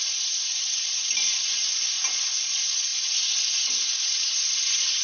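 Marinated chicken pieces sizzling steadily as they brown in butter and oil in a stainless steel pot, with a spatula turning them and a couple of light scrapes.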